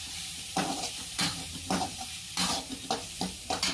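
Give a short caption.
Onions, green chillies and ginger-garlic paste sizzling in hot oil in a steel kadhai with a steady hiss, while a perforated steel spatula stirs them, scraping and clinking sharply against the pan at irregular moments.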